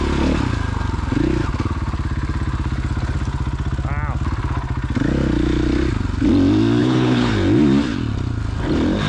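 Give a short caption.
Dirt bike engine running steadily under the rider, its pitch rising and falling as the throttle is worked.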